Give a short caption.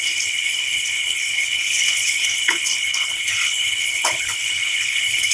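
A paratha frying in ghee on an iron tawa: a steady sizzle, with a few light clicks. A steady high-pitched drone runs under it.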